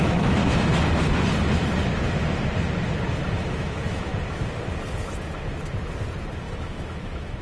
Train Passing By (Krippen)
A train passing by in the area of Krippen, Germany. It's like ab and flow. But with a train!
close-proximity, train, train-passing-by